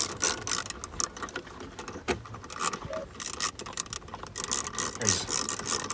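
Small wrench turning the long bolt that draws the plastic harness connector onto a marine engine computer (PCM): a faint, rapid run of clicks and metal scraping as the bolt is tightened.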